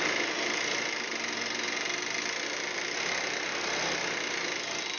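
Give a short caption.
Industrial sewing machine running steadily at speed, stitching a long strip of denim into belt loops.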